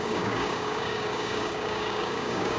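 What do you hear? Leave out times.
Wood lathe running at speed with a cloth buffing wheel spinning on its spindle: a steady motor hum with one steady tone and the hiss of the wheel, as a turned wooden piece is held against it for the carnauba wax buff.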